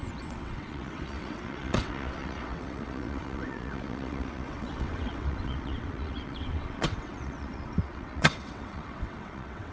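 Three sharp clacks of a kick scooter on concrete, about 1.5, 6.5 and 8.2 seconds in, over a steady rumble of wind on the microphone, with faint bird chirps.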